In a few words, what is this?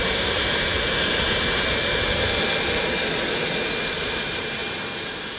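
jet engine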